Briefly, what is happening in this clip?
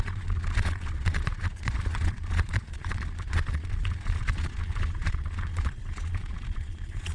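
Wind buffeting the microphone as a steady low rumble, over the crunch and rattle of bicycle tyres rolling on a gravel trail.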